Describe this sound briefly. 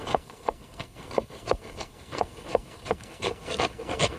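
Two bread-knife blades on a spade handle sawing through a thick mat of dry hay mulch along slots cut in a wooden board.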